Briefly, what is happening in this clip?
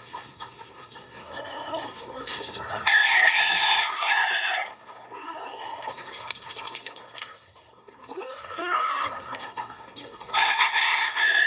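Gamefowl roosters crowing again and again.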